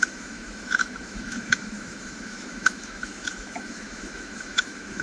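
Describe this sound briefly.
Knife carving a small branch-wood blank.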